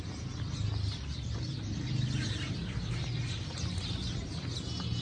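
Small birds chirping and twittering over a steady low rumble.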